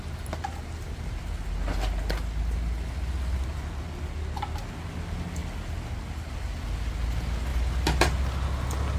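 A steady low rumble of outdoor noise with a few sharp clicks and knocks; the loudest knock comes near the end.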